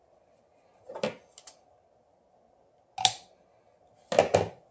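Handling noise: a handful of short taps and clicks as fingers press thin adhesive tape onto a phone's metal mid-frame on a wooden board, the loudest two close together near the end, over a faint steady hum.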